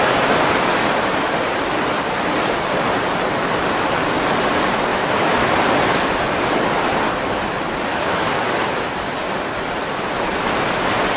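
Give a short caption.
Heavy rain hammering on a tipi's canvas, heard from inside the tipi.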